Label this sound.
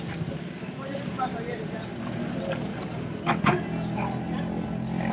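vehicle engine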